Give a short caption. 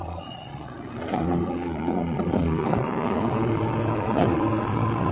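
JCB 3DX backhoe loader's diesel engine running steadily.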